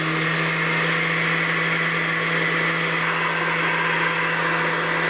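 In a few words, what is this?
blender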